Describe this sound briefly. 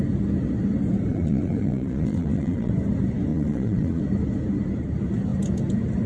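Steady low roar of a Boeing 787-9's cabin at cruise, airflow and engine noise with a constant hum, unchanging throughout.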